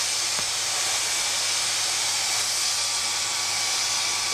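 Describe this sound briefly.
Vacuum cleaner running steadily, a rushing hiss with a steady high whine, its brush nozzle held against a cat's fur.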